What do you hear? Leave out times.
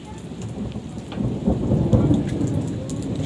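Steady rain falling.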